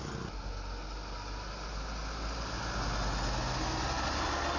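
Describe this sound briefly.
Heavy Sinotruk dump trucks laden with sand passing close by: a low diesel engine rumble with tyre and road noise that grows louder as a truck goes past.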